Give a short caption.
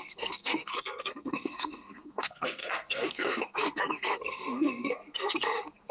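A person eating close to the microphone: chewing and mouth smacking, an irregular string of quick clicks and short noisy bursts.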